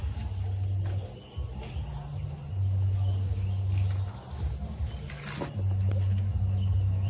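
A person blowing long, hard breaths onto smouldering kindling to coax a struggling fire into flame, heard as low whooshing rushes of about a second and a half each, three or four in a row with short pauses between.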